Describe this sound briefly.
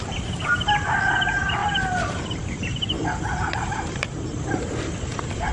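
Chickens in the background, with a rooster crowing several times, along with a few soft clicks.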